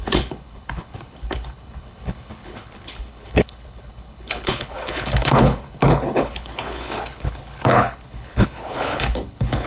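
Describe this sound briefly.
Knocks and clicks as the electric grinder is handled and plugged in.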